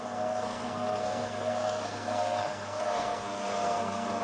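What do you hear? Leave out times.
P1 Panther SuperStock race boat's 300-plus-horsepower engine running at speed across open water.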